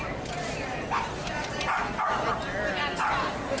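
A dog barking about four times in short, sharp barks over steady crowd chatter.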